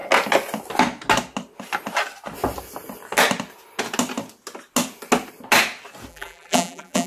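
Irregular plastic clicks and knocks, with a little scraping, as the lid of an Aquael Ultramax 2000 canister filter is pressed down onto the canister and its latch clips are worked into place.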